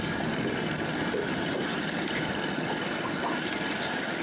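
Water lapping and sloshing against a small boat's hull, over the steady hum of the boat idling.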